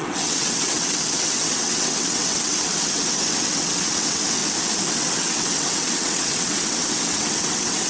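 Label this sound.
hiss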